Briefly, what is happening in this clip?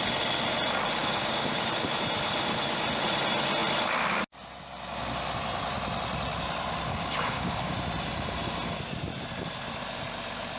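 Case 1370 Agri-King tractor's 8.3-litre six-cylinder diesel engine running steadily.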